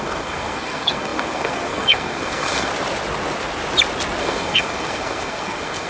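Young North American river otter giving five short, high chirps over the steady rush of river water: the calls of a youngster separated from its family.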